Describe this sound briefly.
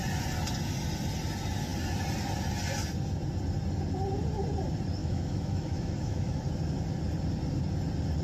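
Steady airliner cabin noise, a low rumble of engines and airflow heard from inside an aircraft lavatory.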